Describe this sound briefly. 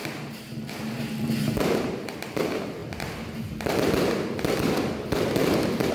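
A string of firecrackers going off, a rapid, irregular run of sharp bangs and pops.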